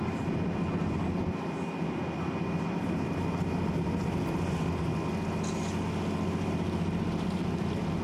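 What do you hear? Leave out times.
Boat engine running steadily under way, heard on board as a low drone with a faint, steady high whine over it.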